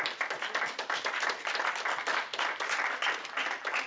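A small group of people applauding, many hands clapping at once in a dense, steady patter.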